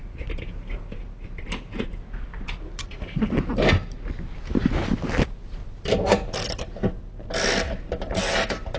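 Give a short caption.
Motorcycle seat being unfastened with a screwdriver and handled off its mount: a few scattered knocks.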